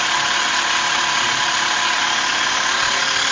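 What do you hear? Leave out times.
Xiaomi Mi portable battery-powered air compressor running steadily while inflating a large-volume vehicle leveling air cushion: a motor hum with a hiss of air.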